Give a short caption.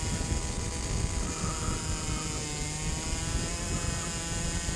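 Onboard sound of a two-stroke racing kart engine at high revs, its pitch rising along the straights and dropping each time it slows for a corner.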